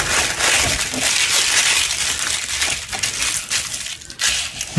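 Thin sewing-pattern tissue paper rustling and crinkling as it is folded over by hand and smoothed flat, in irregular crackly bursts.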